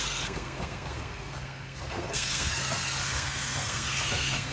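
Automatic plastic water-tap assembly machine running: a steady low hum under a hiss. The hiss drops away about half a second in and comes back about two seconds in.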